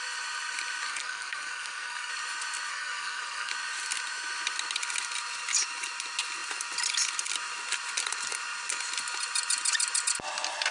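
Scattered clicks, taps and scrapes of plastic housing parts and a screwdriver being handled while a KitchenAid drip coffee maker is put back together, over a steady faint high hum.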